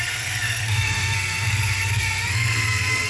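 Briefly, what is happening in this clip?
Cordless drill spinning a 3M rubber eraser wheel against a vinyl decal on a personal watercraft hull, run at part throttle.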